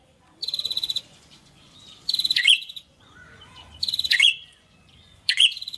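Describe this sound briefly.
Red-headed prenjak (a tailorbird) singing.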